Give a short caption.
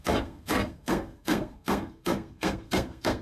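Hammer driving a nail into a wooden plank: a first blow.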